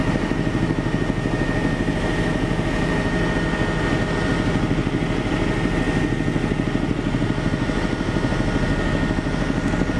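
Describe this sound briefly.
Helicopter in flight heard on board: the steady, loud drone of engine and rotor with a constant high whine over it.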